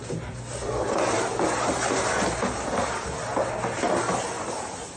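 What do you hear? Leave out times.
A plastic crate with a cat in it being dragged by a dog across a tile floor.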